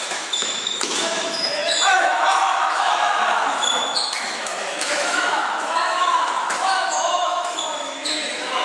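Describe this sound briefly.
Badminton rackets striking a shuttlecock in a doubles rally, sharp hits ringing in a large hall, with shoes squeaking on the court floor.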